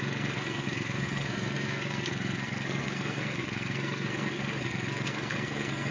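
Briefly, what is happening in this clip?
Steady drone of a running engine, even in level throughout.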